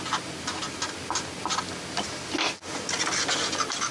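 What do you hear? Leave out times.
Thick felt-tip marker rubbing and squeaking across paper in repeated strokes as printed lines are crossed out and a word is written by hand.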